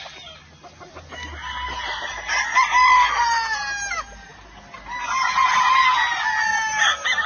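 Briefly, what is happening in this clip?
Gamefowl roosters crowing.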